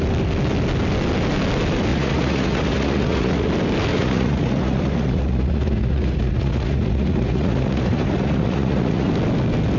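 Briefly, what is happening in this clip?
Wind rushing over the onboard microphone of a Honda CBR600RR at road speed, with its inline-four engine running beneath; the wind noise swells and eases a few times.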